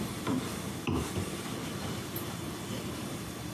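Wine being sniffed and sipped from glasses: three brief soft sounds in the first second or so, then quiet room tone.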